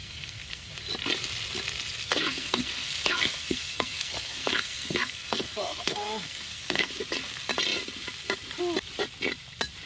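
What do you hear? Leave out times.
Chopped aromatics sizzling in hot oil in a wok, with a metal spoon clicking and scraping against the pan at irregular intervals as it stirs.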